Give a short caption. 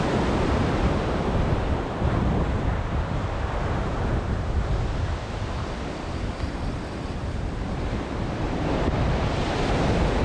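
Ocean surf washing on the shore, rising and falling in slow swells, with wind buffeting the microphone.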